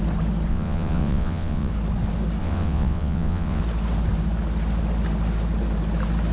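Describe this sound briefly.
Bass boat's outboard motor running steadily at low speed, a constant even hum.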